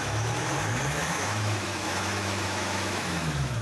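Hyundai Santa Fe 2.0 common-rail diesel four-cylinder engine revved up from idle, held at raised revs for about two seconds, then falling back toward idle near the end.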